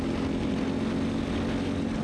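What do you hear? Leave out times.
Racing kart's single-cylinder engine under hard acceleration through a lap.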